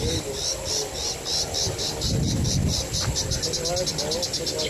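Insect chirping: a series of short, high chirps that start slowly and speed up steadily into a fast trill before stopping. A brief low rumble comes about halfway through.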